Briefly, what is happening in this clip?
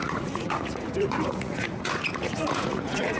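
Pickleball paddles striking a hollow plastic ball in a rally, a string of sharp pops, with more pops from neighbouring courts.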